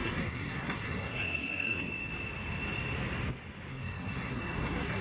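Freight train passing close by: wagon wheels rumbling steadily on the rails, with a high, steady wheel squeal lasting about two seconds near the middle.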